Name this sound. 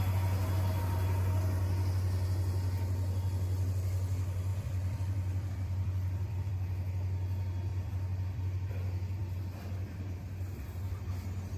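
freight train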